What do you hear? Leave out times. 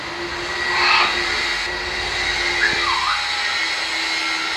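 Blue-fronted Amazon parrot giving short calls.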